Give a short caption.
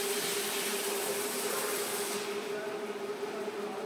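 A honeycomb-board corner-rounding machine with a vertical band-saw blade runs with a steady hum.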